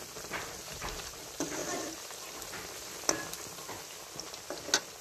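Cornflour-coated round potato slices deep-frying in hot oil in a karahi, sizzling steadily as a metal slotted spoon stirs them. Two sharp clicks stand out in the second half.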